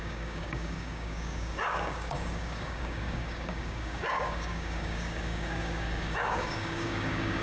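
A dog barking three single barks, about two seconds apart, with one sharp click just after the first bark.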